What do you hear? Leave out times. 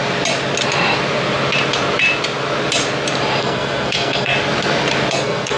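Metal transmission parts and hand tools clinking and tapping against each other on a workbench.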